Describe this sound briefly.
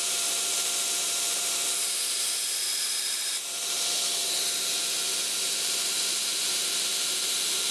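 Belt grinder running with a steady motor whine while a steel knife blade is pressed against the abrasive belt, a loud continuous hiss of steel being ground as the front bevels of a tanto are shaped.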